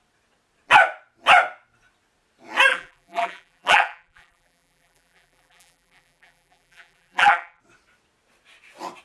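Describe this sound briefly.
Corgi puppy barking at a ball: short, sharp barks, mostly in quick pairs, about eleven in all.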